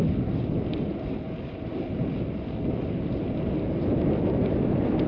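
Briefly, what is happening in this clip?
Wind buffeting the microphone of a chest-mounted GoPro on a moving mountain bike: a loud, muffled rumble that keeps swelling and easing, mixed with tyre noise on pavement.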